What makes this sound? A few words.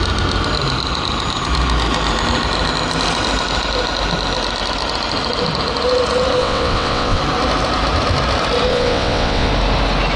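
RC truck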